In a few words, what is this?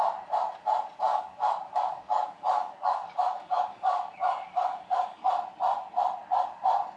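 steam locomotive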